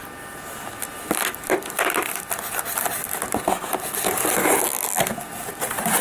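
A small folding knife slicing the clear packing tape on a corrugated cardboard box: sharp clicks and scratches, then a longer rasping rip about halfway through as the tape splits, and a few more scrapes near the end.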